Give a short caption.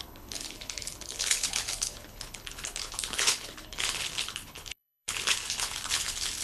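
Plastic wrapper of a Grenade Carb Killer protein bar crinkling as it is unwrapped by hand, in short, irregular rustles.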